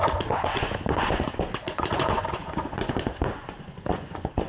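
Paintball fire: a fast, irregular run of sharp pops and cracks, close and distant, some louder than others.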